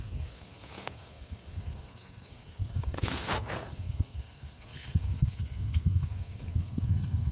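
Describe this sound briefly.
A steady, unbroken high-pitched insect chorus. Under it runs an uneven low rumble on the microphone, and a few sharp clicks come through.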